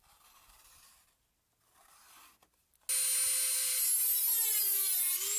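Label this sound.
rotary tool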